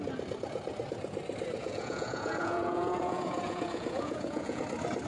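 A small engine running steadily at idle, an even putter of about eight beats a second.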